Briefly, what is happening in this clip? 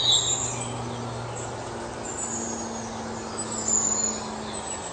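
Birds chirping and calling.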